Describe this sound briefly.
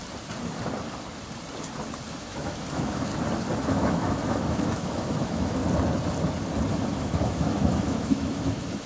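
Steady rain falling.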